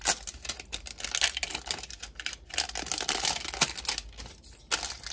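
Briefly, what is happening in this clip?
Hands opening a Barbie Color Reveal package.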